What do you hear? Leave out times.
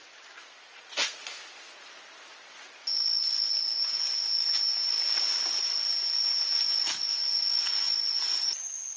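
Cicadas droning: a steady high-pitched whine that breaks off and returns.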